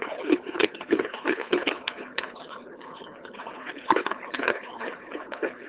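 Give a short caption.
Crunching and chewing of clay pot chunks: a rapid run of crisp crunches with short pauses between bites.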